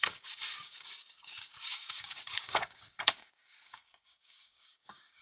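A sheet of drawing paper rustling as it is handled and lifted, with a few sharp clicks; the rustling dies down after about three seconds.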